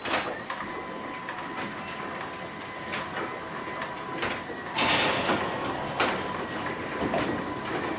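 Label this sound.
garage door opener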